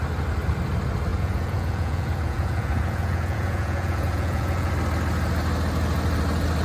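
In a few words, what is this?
truck engine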